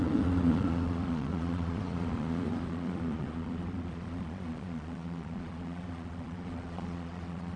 上楓港, Fangshan Township - on the coast
On the coast, traffic sound, Sound of the waves
Zoom H2N MS+ XY
Pingtung County, Taiwan